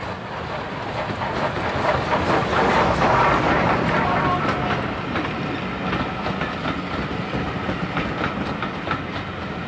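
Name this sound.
steam train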